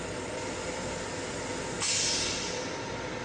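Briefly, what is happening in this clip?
Steady rumble and hum of a Long Island Rail Road M7 railcar, heard inside its small restroom.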